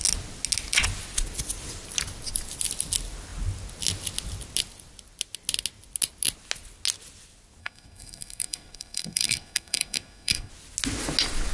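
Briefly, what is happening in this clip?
Hook-and-loop (Velcro) fasteners ripping apart as wooden toy food slices are pulled off wooden play-pizza pieces: a run of short crackly tears and sharp clicks.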